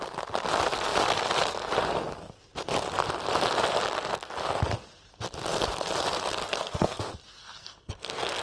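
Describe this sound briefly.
Lavender-filled fabric doll rubbed and brushed against the ears of a binaural microphone, right up close.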